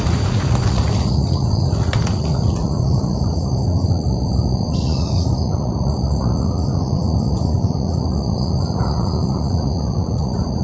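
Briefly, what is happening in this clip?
Insects chorusing in the forest: a steady high-pitched drone that holds unbroken, over a low, even rumble.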